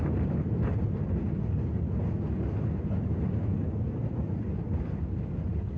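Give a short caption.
Motor Rail "Wolf" narrow-gauge locomotive running with its short train, a steady engine and wheels-on-rail rumble.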